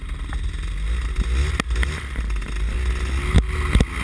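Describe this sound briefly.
Paramotor engine and propeller.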